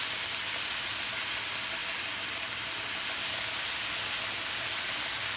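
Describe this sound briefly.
Jumbo shrimp frying in oil in a hot nonstick pan: a steady sizzle.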